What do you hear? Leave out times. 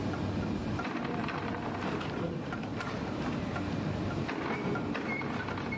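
Steady industrial machinery noise on a metal-processing factory floor.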